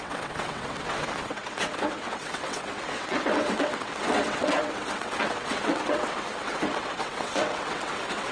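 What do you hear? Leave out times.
Sheet-metal clanks and knocks as parts of a small tent wood stove and its stovepipe are fitted together.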